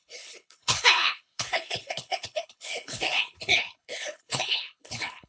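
A child laughing an evil villain's laugh in a long string of short bursts, loudest about half a second in.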